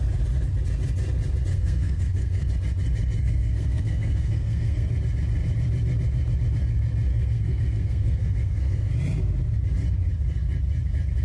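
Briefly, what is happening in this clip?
1968 Ford F-250 Ranger's big-block V8 running steadily, just caught from a cold start without the choke.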